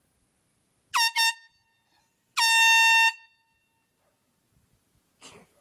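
Air horn blasting: two quick short blasts about a second in, then one longer blast of under a second, each a single steady high tone with many overtones.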